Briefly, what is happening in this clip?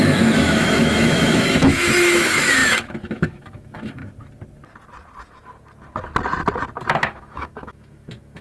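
Cordless drill boring through a round backing plate for a thru-hull.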